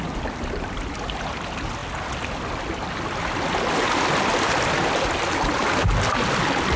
風櫃里, Penghu County - Waves and tides
Wave, On the rocky coast
Zoom H6 + Rode NT4